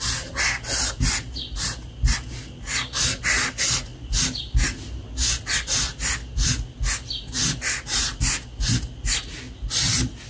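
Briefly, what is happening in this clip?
Sharpie permanent marker drawing on paper.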